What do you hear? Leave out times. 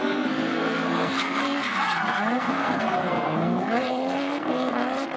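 Drift cars sliding through a corner with engines revving hard, the pitch rising and falling again and again as the throttle is worked, over the steady hiss of tyres spinning and skidding sideways.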